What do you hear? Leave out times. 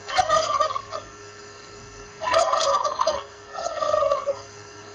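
Male turkey gobbling.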